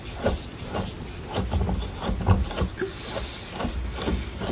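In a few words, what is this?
furniture handling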